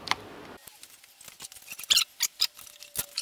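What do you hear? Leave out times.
Hands working on a removed Fiat Ducato gearbox casing: a rag rubbing the housing and small metal clicks and scrapes.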